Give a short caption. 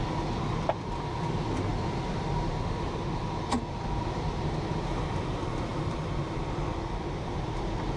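Steady rush of air streaming over a Schleicher K 8 glider's canopy and fuselage in flight, heard from inside the cockpit, with a faint thin steady tone running through it. The noise dips briefly a few times.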